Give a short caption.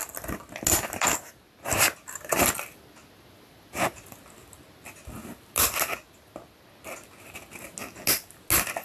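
Irregular sharp plastic clicks and snaps from a broken laptop-style keyboard being handled and pulled apart, with keycaps popping off. There are about a dozen separate clicks with quiet gaps between them.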